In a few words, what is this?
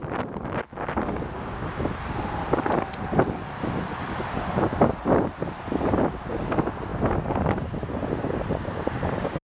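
traffic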